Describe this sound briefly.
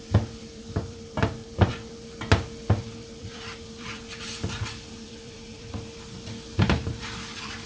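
Wooden slotted spatula stirring a thick flour-and-cream sauce in a frying pan, knocking and scraping against the pan in irregular strokes.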